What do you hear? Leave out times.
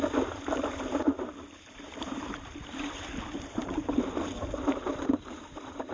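Sea water rushing and splashing against the bow of a stand-up paddleboard (a Nahskwell Scow 12'6 downwind board) as it runs with the swell, with a steady low rumble of wind buffeting the microphone.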